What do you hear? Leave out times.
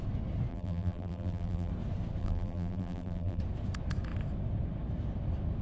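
Steady low running rumble inside a CP Intercidades passenger coach as the train moves.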